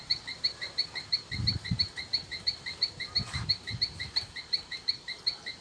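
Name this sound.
animal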